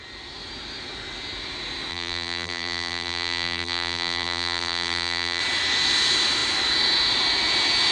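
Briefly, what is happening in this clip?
Jet airliner engines, the Boeing 757-236's twin Rolls-Royce RB211-535 turbofans, growing louder as the aircraft taxies closer.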